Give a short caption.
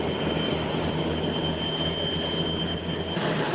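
Jet airliner engines running, a loud steady rush of noise with a thin high whine in some stretches.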